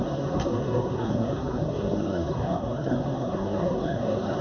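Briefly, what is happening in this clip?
Electric inflation blower running steadily with a constant hum, filling an inflatable outdoor movie screen.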